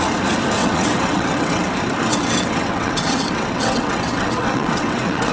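Forge bellows blowing air up through a burning coke fire to make it burn hotter: a steady rushing whir of air with no break.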